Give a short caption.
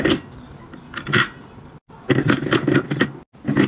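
Irregular plastic and metal clicks, snaps and knocks from handling a hand-press button maker. Dense clicking comes first as the purple plastic mold is fitted onto its metal post.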